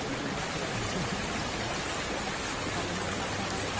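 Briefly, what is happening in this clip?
Shallow river running over rocks: a steady rush of water.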